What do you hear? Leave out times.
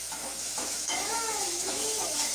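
Diced onion sizzling as it fries in oil in a stainless steel saucepan, with a spoon stirring and clicking against the pot.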